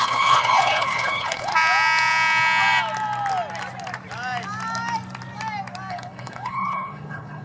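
Players and spectators cheering and shouting in high voices just after a goal in a girls' soccer match. A steady held note sounds over the shouting for about a second, some one and a half seconds in. The cheering dies down over the second half.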